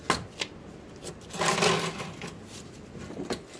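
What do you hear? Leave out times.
Irregular metallic clicks and knocks of hand tools working on the rusted fixings of a car exhaust's front flexi pipe from underneath, the clicking coming in quick runs like a ratchet being worked.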